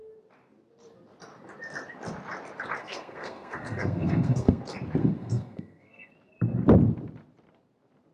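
Knocks, scuffs and footsteps of a set change on a darkened stage, building to a busy clatter, with a brief squeak and then one loud thump about six and a half seconds in.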